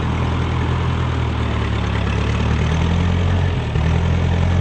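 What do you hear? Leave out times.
Ferguson TE20 tractor engine running steadily under load while pulling a two-furrow plough through the soil.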